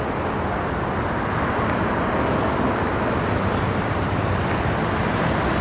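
Steady outdoor background noise: an even, low rumble like distant traffic.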